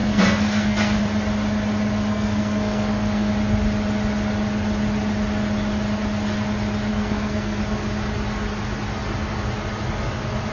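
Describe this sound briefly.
A steady machine hum.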